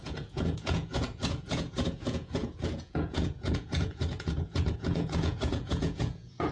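A zırh, a large curved mincing blade, chopping spiced ground beef on a wooden board in rapid, even strokes, about five a second, each a knock of steel through meat onto wood. This is the hand-mincing and mixing of the meat with the vegetables and spices.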